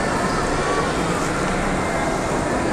Soundscapes > Other
250803 104406 PH Reverberant church at Saint Padre Pio sanctuary
Reverberant atmosphere in a circular church at Saint Padre Pio Sanctuary (binaural, please use headset for 3D effects). So, one can hear lots of pilgrims and visitors (adults and kids) inside and outside this very reverberant church, as well as birds and cicadas in the trees around. At about #3:07, distant loudspeakers begin to broadcast some prayers, as a Holy Mass is starting in an other place of the sanctuary. Recorded in August 2025 with a Zoom H5studio and Ohrwurm 3D binaural microphones. Fade in/out and high pass filter at 60Hz -6dB/oct applied in Audacity. (If you want to use this sound as a mono audio file, you may have to delete one channel to avoid phase issues).
adults, ambience, atmosphere, binaural, birds, children, church, cicadas, circular, crowd, echo, field-recording, holy, hubbub, kids, men, open, people, Philippines, pilgrims, prayer, reverberant, round, Saint-Padre-Pio, sanctuary, Santo-tomas, soundscape, voices, walla, women